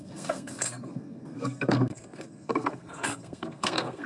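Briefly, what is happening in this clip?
Wooden boards knocking and clattering as they are handled and set down on a wooden worktable, with pencil and steel-square taps among them.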